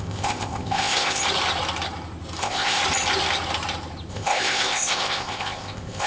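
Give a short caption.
Craftsman Eager 1 edger's Tecumseh engine being cranked by its recoil pull starter, about five pulls in a row, each a whirring rattle, without the engine catching. It is cranked at full throttle with the choke wide open, which the owner tries because it might be flooded.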